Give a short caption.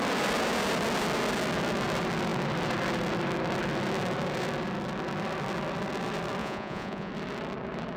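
Danish F-16 Fighting Falcon's Pratt & Whitney F100 turbofan in afterburner during a display pass.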